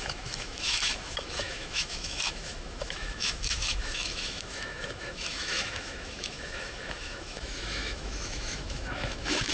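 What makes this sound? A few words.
wood auger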